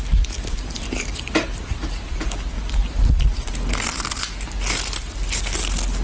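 A cat biting and chewing on a small fish, with irregular crunches as it gnaws.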